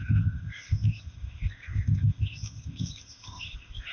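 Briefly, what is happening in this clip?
Many birds chirping and calling together, short overlapping calls and trills throughout.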